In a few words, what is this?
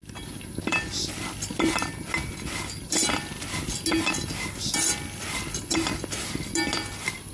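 spoon and pot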